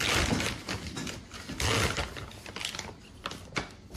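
Two short rustling bursts, at the start and about two seconds in, with small clicks and taps between them: hands handling the plastic kit parts and potting soil.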